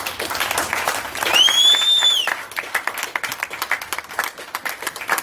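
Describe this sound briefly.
Audience applauding.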